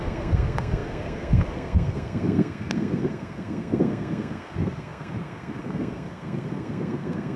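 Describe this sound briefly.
Gusty storm wind blowing across the microphone.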